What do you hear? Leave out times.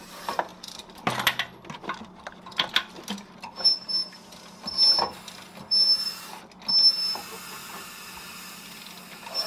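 Hissing and bubbling from the open cylinders of a 5.3L Vortec V8 block with the heads off, with a run of short, high squeaks and a few clicks. The speakers tie this sound to the low compression in cylinder 3, with antifreeze bubbling up in the cylinders.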